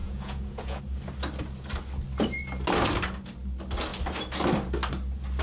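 A door thudding, loudest about two and a half seconds in, among several smaller knocks, over a steady low hum.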